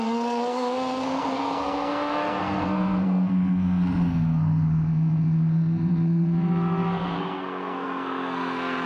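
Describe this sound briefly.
1965 Ford Shelby GT350's 289 V8 engine driven hard, the revs climbing and falling back again and again as it shifts gears and slows for corners.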